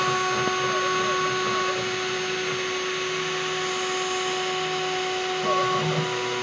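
Home-made CNC router isolation-milling a copper-clad PCB: the spindle runs with a steady tone over the noise of the bit cutting the board. The stepper motors hum at pitches that jump abruptly as the axes change speed, near the start and again near the end.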